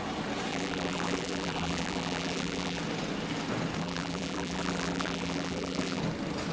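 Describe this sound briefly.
Horizontal flow-wrapping machine running, packing stainless-steel scouring balls.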